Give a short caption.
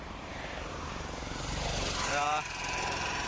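Highway traffic going past.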